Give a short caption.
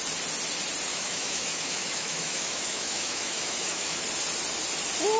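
Steady downpour of rain, a constant even hiss.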